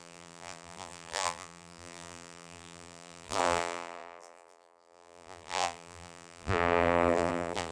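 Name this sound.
pistol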